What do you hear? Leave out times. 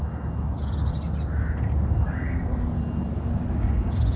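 Crows cawing several times over a steady low rumble of wind on the microphone, with a couple of faint clicks.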